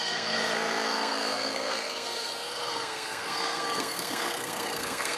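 Electric-converted Thunder Tiger Raptor 90 RC helicopter's motor and rotor blades whining steadily, several even tones held throughout.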